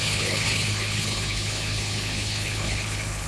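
Range Rover Velar's 2.0-litre four-cylinder engine idling in Park, a steady low hum heard from inside the cabin.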